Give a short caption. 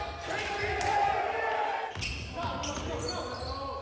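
Live basketball game sound in a gym: indistinct voices of players and spectators, with a basketball bouncing on the hardwood court.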